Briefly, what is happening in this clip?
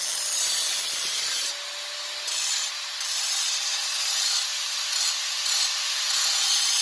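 Angle grinder with a diamond wheel running at full speed and cutting into a paving tile: a steady motor whine under a gritty grinding noise that swells and eases as the wheel is pressed into the cut.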